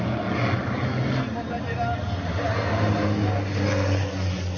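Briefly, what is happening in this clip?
Several racing trucks' diesel engines driving past in a pack, their engine notes stepping up and down as they accelerate and shift, overlapping from truck to truck.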